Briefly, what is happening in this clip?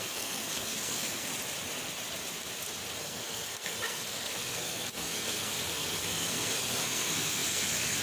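Steady rain falling on a wet road.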